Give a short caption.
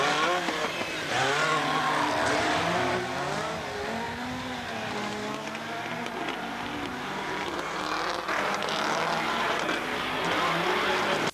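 Several rallycross cars' engines revving hard at once, each tone climbing and dropping in pitch through gear changes and lifts as the cars race through a corner.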